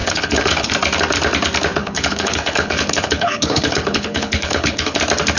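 Fast typing on a Tomoko MMC023 mechanical keyboard with clicky blue-style switches: a rapid stream of loud, hollow clacks as the thin ABS keycaps bottom out, with a brief pause about three and a half seconds in.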